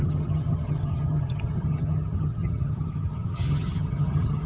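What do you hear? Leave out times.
Car cabin noise while driving: a steady low rumble of the engine and tyres on the road, with a few light knocks along the way.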